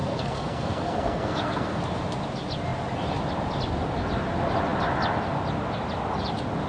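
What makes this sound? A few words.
birds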